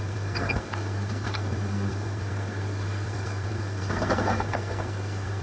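Steady low mains-frequency hum of the idling CO2 laser cutter and its ancillaries, not yet cutting. A faint short high beep comes under half a second in, with a few light clicks and a brief soft rustle about three and a half seconds in.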